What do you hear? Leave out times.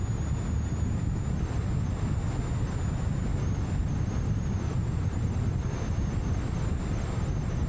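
Wind buffeting the microphone of an action camera mounted on the outside of a moving car, with the car's tyre and road noise underneath. A thin high whistle wavers in pitch throughout.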